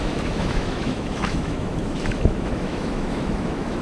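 Wind buffeting the microphone over the steady wash of the incoming sea on the rocky shore, with a few faint knocks.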